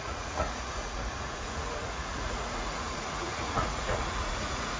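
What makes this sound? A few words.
steam locomotive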